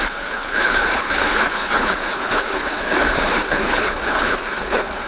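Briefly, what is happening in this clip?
Iseki TA375F tractor's diesel engine idling.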